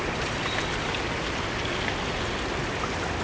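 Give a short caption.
Water running along a street gutter, a steady rush that fades in after a moment of silence.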